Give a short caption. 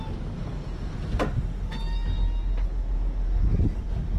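Steady low rumble of passenger trains standing at station platforms, changing abruptly a couple of times.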